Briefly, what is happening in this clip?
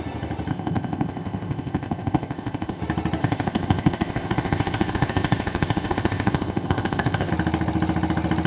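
Honda Astrea Legenda's small single-cylinder four-stroke engine running.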